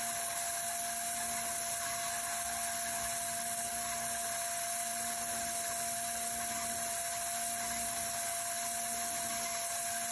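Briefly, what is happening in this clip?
HumminGuru ultrasonic vinyl record cleaner running its cleaning cycle, with the record turning slowly in the bath. It makes a steady high hiss with a constant mid-pitched whine and a faint low hum beneath.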